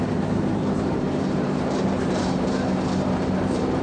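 Cabin sound of a Scania K270UB city bus under way: its rear-mounted diesel engine runs with a steady hum under road and body noise.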